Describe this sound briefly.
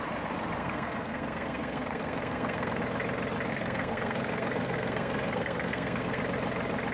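Iseki Geas AT33 tractor's diesel engine idling steadily at about 1,000 rpm.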